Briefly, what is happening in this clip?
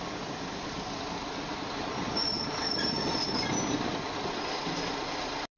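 Diesel railcar running, heard from inside the car: steady engine and wheel noise.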